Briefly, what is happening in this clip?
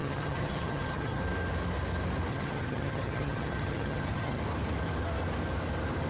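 Norfolk Southern freight train passing close by.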